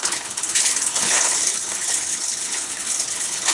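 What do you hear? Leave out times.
Bicycle rear hub freewheel clicking fast and evenly as the rear wheel spins on in the work stand.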